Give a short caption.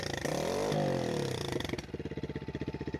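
Gladiator 200cc GP-2 motorcycle engine heard at its under-seat exhaust: idling.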